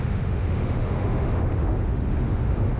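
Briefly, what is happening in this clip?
Freefall airflow rushing over the skydiver's camera microphone.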